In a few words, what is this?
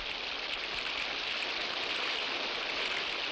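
rain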